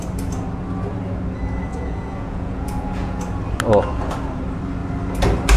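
Door of a stacked front-loading tumble dryer swung shut, latching with a thump near the end, over a steady low machine hum.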